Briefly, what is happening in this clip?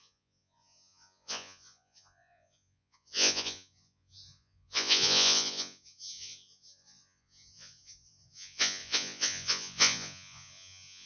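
A deck of playing cards being handled and shuffled by hand.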